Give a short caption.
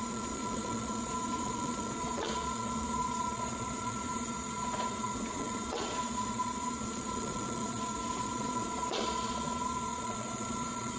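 Mark 1848 hydraulic surface grinder running with its table traversing: a steady machine hum made of several constant tones.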